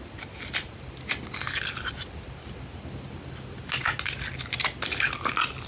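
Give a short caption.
Glossy slime being squeezed, stretched and pressed by hand: irregular sticky crackles, pops and tearing sounds as the slime pulls apart and folds.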